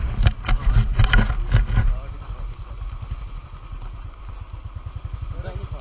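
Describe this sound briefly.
Royal Enfield Bullet Electra 350's single-cylinder four-stroke engine running steadily under a rider off-road, its low even pulse continuous.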